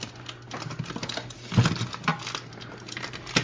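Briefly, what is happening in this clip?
Hands working the latch of a metal Pokémon TCG collector-chest lunchbox tin: irregular clicks, taps and knocks of metal.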